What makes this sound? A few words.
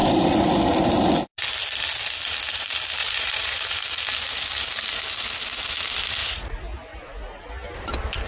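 frying food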